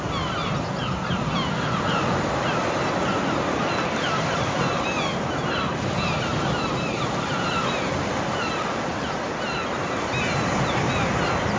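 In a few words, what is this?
birds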